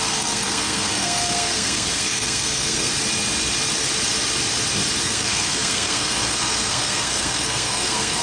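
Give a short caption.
Hurco CNC vertical mill with its spindle running and an end mill cutting linen phenolic: a steady, even machining whir and hiss, unchanging through the cut.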